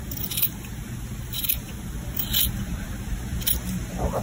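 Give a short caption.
Small sharp scissors snipping through a thread tassel's cut ends, trimming them even.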